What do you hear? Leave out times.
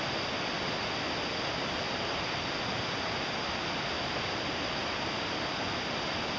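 Fast, shallow mountain river rushing over rocks and small rapids: a steady, even rush of water.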